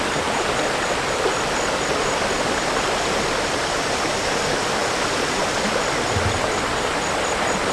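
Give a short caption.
Steady, even rush of river water flowing.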